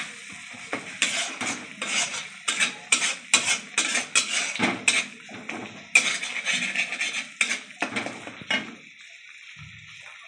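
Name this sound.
frying pan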